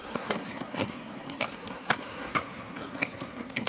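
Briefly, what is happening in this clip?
Badminton rally heard in an arena hall.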